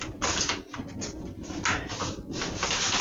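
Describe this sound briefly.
Pleated blackout shade rustling and crinkling in irregular bursts as it is handled and pressed against the top of a window frame.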